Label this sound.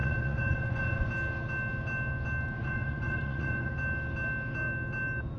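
crossing bell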